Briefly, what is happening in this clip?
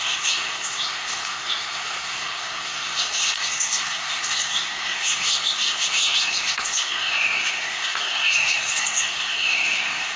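Wild birds calling and chirping faintly.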